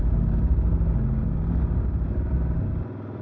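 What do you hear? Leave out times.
ATV engine running while the quad is ridden along a rough dirt trail, a steady mechanical drone.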